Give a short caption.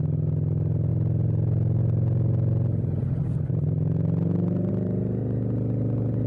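Parallel-twin motorcycle engine under way, its pitch rising and falling with the throttle.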